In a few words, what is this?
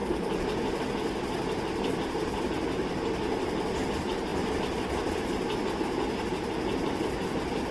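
hum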